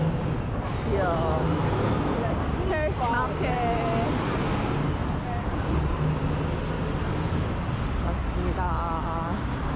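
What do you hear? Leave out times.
City street traffic: a steady rumble of passing cars and buses, with voices of passers-by breaking through a few times.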